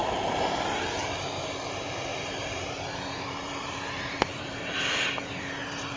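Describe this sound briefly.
Vacuum cleaner running steadily: a constant low hum under the rush of air, its tone shifting slowly as the hose nozzle is moved about over the carpet.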